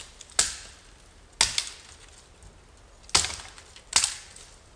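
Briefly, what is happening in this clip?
Light footsteps and small twig snaps on the forest floor.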